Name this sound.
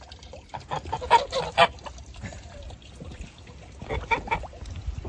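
goose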